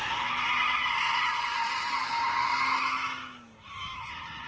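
Drift car's tyres squealing as it slides sideways through a corner, a long, loud screech with the engine note holding steady underneath. The screech drops away about three and a half seconds in, then a quieter squeal carries on as the car keeps sliding.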